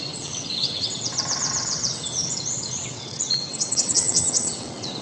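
Small songbirds singing: two quick runs of high, rapidly repeated chirping notes, one about a second in and another around four seconds, over faint outdoor background noise.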